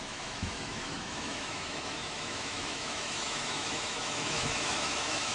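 Colour koti sunflower ground fountain firework, a Sivakasi flower-pot type, spraying sparks with a steady rushing hiss that grows louder in the last few seconds. A single sharp pop comes about half a second in.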